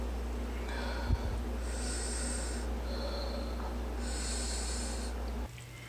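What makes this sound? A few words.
breathing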